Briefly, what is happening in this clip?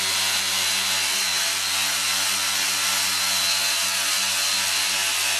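Handheld electric detail sander running with a steady, even hum and hiss as its pad sands a primed fiberglass motorcycle fairing, flattening patched pinholes.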